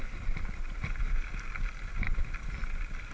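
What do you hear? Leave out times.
Mountain bike riding fast down a dirt singletrack: a steady rush of tyres on dirt with repeated thumps and rattles as the bike jolts over bumps.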